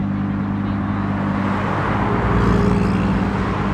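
Car engines idling steadily, with one engine swelling louder about two and a half seconds in, then easing off again.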